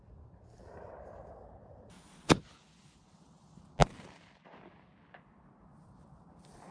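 Two sharp firecracker bangs about a second and a half apart: a homemade FP3 Small Polenböller going off, with a faint hiss before the second bang.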